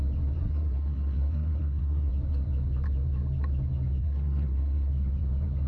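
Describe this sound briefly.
Metal lathe running steadily, spinning an aluminum tube in its chuck: a continuous motor and gear hum, with a few light clicks.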